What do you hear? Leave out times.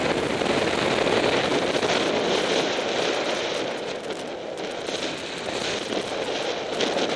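Cyclocross bike ridden fast over bumpy grass: a continuous rattling clatter of the bike and mount over rough ground.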